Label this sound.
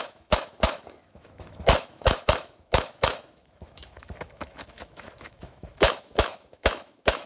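pistol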